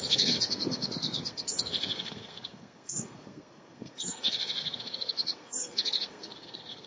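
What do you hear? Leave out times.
Small songbird singing.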